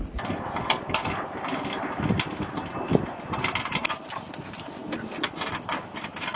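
Needle-nose pliers and small tools working a rusted nut and screw on a grill lid's thermostat mount: an irregular run of light metal clicks and ticks with faint scraping.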